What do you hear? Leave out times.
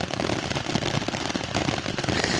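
Ground firework fountain going off.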